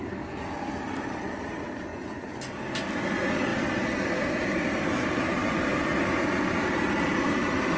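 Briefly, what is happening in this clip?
Long-handled propane torch burning with a steady hissing rush as it singes the hair and skin of a wild hog carcass.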